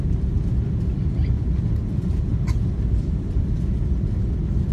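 Airliner cabin noise on approach to landing: a steady low rumble of the engines and rushing air, heard inside the cabin.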